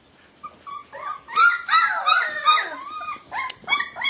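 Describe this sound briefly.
A litter of three-week-old Rhodesian Ridgeback puppies whining, squealing and yipping in many short high calls.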